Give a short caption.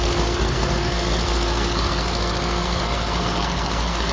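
Massey Ferguson 35's petrol/TVO engine running steadily, heard close up from the seat.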